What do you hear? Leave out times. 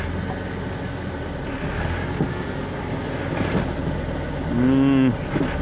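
Jeep Wrangler Rubicon engine running low and steady as it crawls over boulders.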